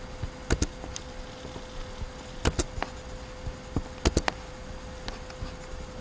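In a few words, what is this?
computer mouse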